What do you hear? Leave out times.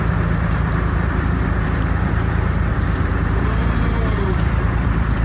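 Boat engine running at a steady low drone.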